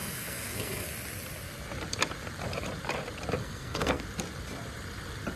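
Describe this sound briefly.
Tomato and pepper sauce sizzling in a large wok-like steel pan over a fire, a steady hiss.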